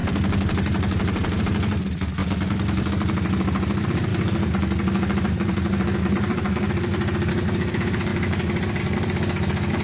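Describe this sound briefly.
A Honda Blade's single-cylinder four-stroke engine idling loudly and steadily through a BSS aftermarket exhaust, with the choppy, helicopter-like beat of a tuned open silencer.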